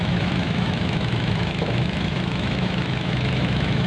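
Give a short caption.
An engine idling steadily close by, a constant low hum with a dense rattling noise over it.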